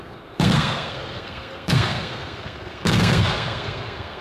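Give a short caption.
Aerial firework shells bursting one after another in a series of loud bangs, each trailing off in an echo.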